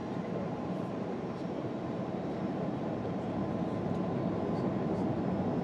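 Steady cabin noise of an Airbus A330-200 descending on approach to land: a dense, even rumble of engines and airflow, with a faint steady hum, gradually growing louder.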